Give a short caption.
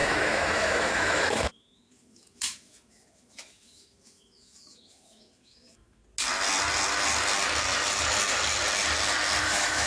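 Small electric toy motor whirring steadily as it spins a toy helicopter's top rotor.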